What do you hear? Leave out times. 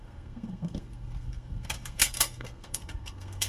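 Aluminium lid of a CanCooker being set onto the pot and its latches clamped shut: a run of light metallic clinks and clicks.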